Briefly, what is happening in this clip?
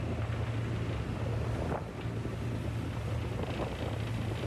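Motorboat running at speed: a steady low engine drone under the rush of its churning wake, with wind buffeting the microphone.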